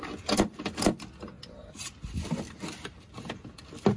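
Irregular metallic clicks and clanks of a 3/8-drive ratchet and 17 mm deep socket working a UTV's factory seat-belt mounting bolt loose, with two sharp knocks about half a second in and another near the end.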